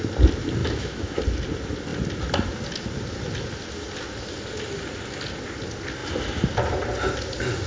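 Liquid nitrogen boiling with a faint, steady sizzle as a coffee foam is frozen in it, with a few light clicks of utensils against the container.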